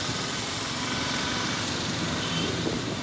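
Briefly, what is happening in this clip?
Busy city street traffic heard from a moving vehicle: a steady run of engine and tyre noise with several short vehicle horn toots from the surrounding cars, auto-rickshaws and trucks.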